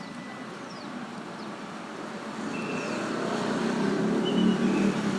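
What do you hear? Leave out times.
Street traffic on a busy town road: motorbikes and cars passing close.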